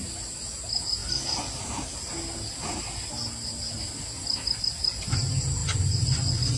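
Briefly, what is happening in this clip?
A steady chorus of insects trilling in a fast pulsing rhythm, with scattered small clicks.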